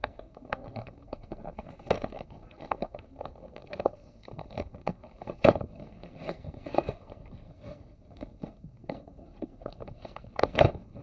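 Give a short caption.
Stiff plastic blister packaging of a Nerf Jolt blaster being pried and torn open by hand, with irregular crackles, crinkles and sharp clicks.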